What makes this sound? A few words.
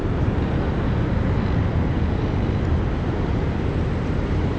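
traffic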